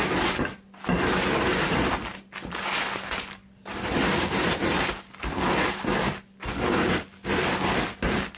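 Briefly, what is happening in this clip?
Wooden rolling pin rolled back and forth over graham crackers in a zip-top plastic bag, crushing them into crumbs.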